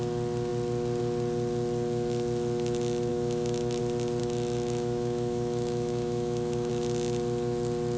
Soundscapes > Other
Acoustic Emission from a 500 kV Reactor Bank - Power Substation
Acoustic Emissions from Reactor Bank in a Power Substation (500 kV - 60 Hz). With low noise of Corona Discharge. - Recording date: May 13, 2025 - 15:30. - Recorder: Zoom, model H1N - Barreiras, State of Bahia, Brazil Citation: ARAUJO, R. L., Reactor Bank in a 500 kV Power Substation. Barreiras, Brazil.
Acoustic, Corona, Discharge, Electric, Power, Reactor